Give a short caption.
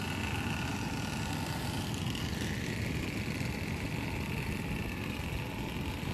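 Several motorcycle and scooter engines running together as a group rides along, a dense steady engine noise.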